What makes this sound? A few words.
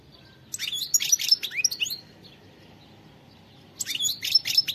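goldfinch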